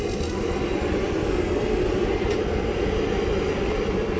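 Hand-held gas torch flame burning steadily, a continuous rushing noise with no breaks, as it heats a steel post.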